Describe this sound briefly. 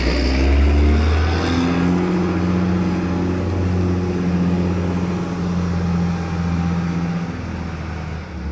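Unimog diesel engine running.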